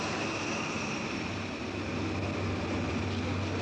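Train standing at a station platform: a steady low rumble and hum with an even hiss over it.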